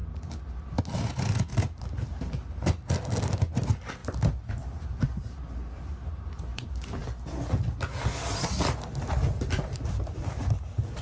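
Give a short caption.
Scissors cutting through packing tape along the seams of a cardboard box, with irregular snips, scrapes and rustles of tape and cardboard.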